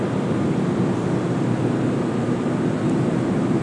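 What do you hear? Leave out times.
Steady, faint rushing noise with no speech, even throughout.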